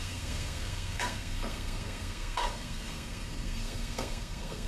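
Metal spatula scraping and knocking against a metal kadai while boiled potato cubes are stirred into the vegetables, over a steady sizzle of frying. There are a few sharp knocks, the loudest about halfway through.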